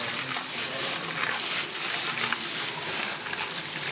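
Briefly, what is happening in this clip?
A hand squishing and kneading a wet batter of gram flour, chopped spinach, potato and onion: a soft, steady wet squelching with many small clicks.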